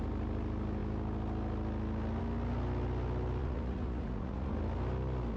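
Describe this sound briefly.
An engine running steadily at a high level, its pitch dipping and rising several times as it is throttled back and up.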